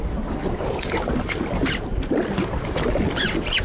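Wind and water noise around a small boat drifting while fishing, with one sharp click about a second in and a few high, wavering calls starting near the end.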